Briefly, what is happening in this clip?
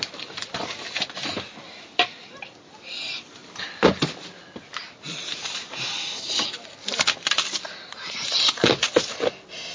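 Close handling noises.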